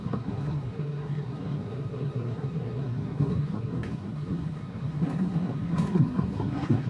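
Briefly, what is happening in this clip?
Ride inside a Heathrow ULTra driverless electric pod running along its guideway: a steady low running hum with tyre rumble.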